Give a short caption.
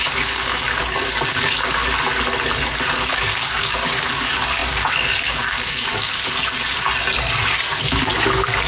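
Kitchen tap running into a stainless steel sink while raw fish pieces are rinsed by hand in a plastic colander.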